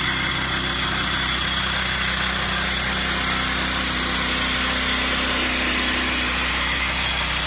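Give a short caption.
DFG400 petrol floor grinder running steadily, its small petrol engine holding a constant speed while the grinding head works the concrete surface, a continuous even machine noise with no let-up.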